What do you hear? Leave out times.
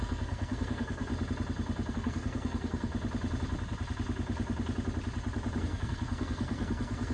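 1992 Honda Fourtrax 300's single-cylinder four-stroke engine idling steadily, with an even, rapid pulse.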